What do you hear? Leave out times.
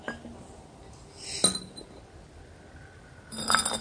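Glass bottles clinking with a short ring as they are set down on a hard slab: a few separate sharp clinks.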